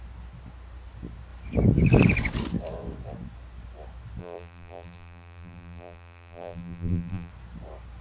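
A mourning dove landing at the nest about one and a half seconds in, with a loud flurry of wingbeats. Softer scuffling in the nest straw follows, with a low thump near the end.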